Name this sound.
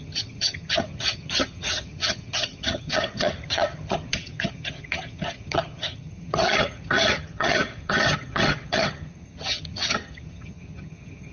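knife scraping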